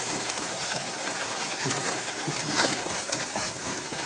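Milky bottle-gourd halwa bubbling and sizzling in a kadhai as it thickens, with a metal spoon stirring and scraping the pan in small clicks and taps.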